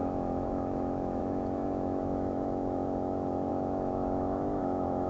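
An engine running steadily at one pitch, a low hum with many overtones.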